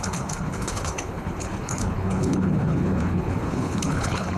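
Spinning reel clicking irregularly as a small hooked pike is played in at the bank, over a steady low engine drone from diggers working nearby that swells a little about halfway through.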